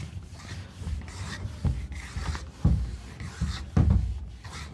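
Drawing a plot on a teaching board: irregular scratchy rubbing strokes, with two sharper knocks about three and four seconds in.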